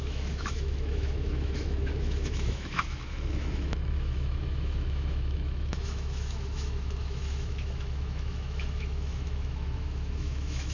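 Steady low engine rumble of a highway coach heard from inside its passenger cabin, with a few faint clicks or rattles.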